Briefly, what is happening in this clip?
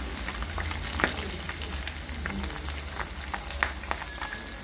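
Whole fish frying in hot oil in a frying pan: a steady sizzle with scattered sharp pops and crackles of spattering oil.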